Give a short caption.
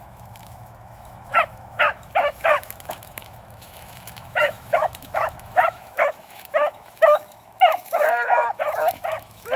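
Two beagles baying on a scent trail.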